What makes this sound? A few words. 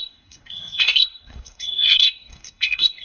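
tailorbird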